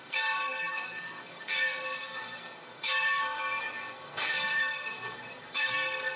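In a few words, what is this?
locomotive bell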